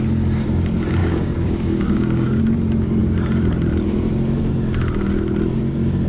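Yamaha WaveRunner jet ski engine running steadily, a constant motor hum.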